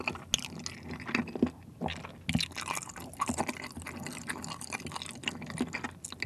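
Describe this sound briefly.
Close-miked eating: a man slurps noodles in a thick spicy cream sauce.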